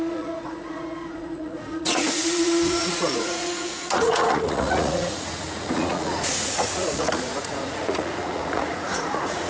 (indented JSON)
{
  "title": "Central railway station, Bologna, Italy - train connections",
  "date": "2012-10-30 15:16:00",
  "description": "A glimpse of modern life hurry: taking a train connection. Jumping off a train in arrival, moving faster trhough the crowd to reach the arriving connection and jumping on the next one in few minutes. A variety of loud sounds here.",
  "latitude": "44.51",
  "longitude": "11.34",
  "altitude": "47",
  "timezone": "Europe/Rome"
}